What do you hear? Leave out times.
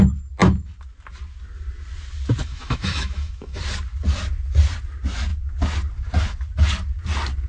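Hammer blows on a wooden shelf board as it is nailed to a plank wall.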